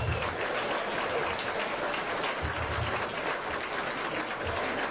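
Audience applauding steadily in a hall, with a few dull low thumps mixed in.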